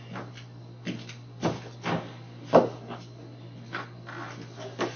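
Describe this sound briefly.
Scattered knocks, bumps and clatter of things being handled and moved while someone rummages around a bedroom.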